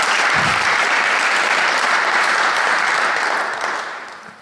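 Congregation applauding, steady clapping that fades away over the last second or so.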